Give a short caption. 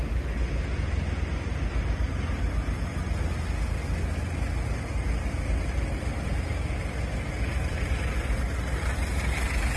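A steady low engine rumble from idling vehicles.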